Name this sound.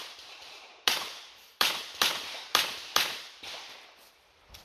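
revolver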